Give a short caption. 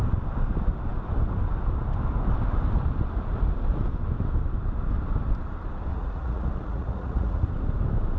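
Wind rushing over a camera mounted outside a moving car, together with the car's road noise: a loud, uneven rush, heaviest in the low range.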